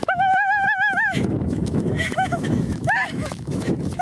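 A woman's high-pitched, wavering squeal held for about a second while she runs, then short laughing yelps. Under these is the rush of wind on the microphone and the jostle of running.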